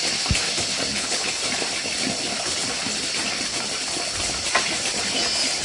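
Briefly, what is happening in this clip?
Steady rushing noise of running water, with a steady high-pitched hum above it and a few short knocks.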